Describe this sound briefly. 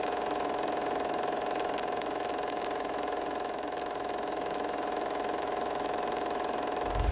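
Old film projector running: a steady mechanical whirr with a hum and scattered clicks.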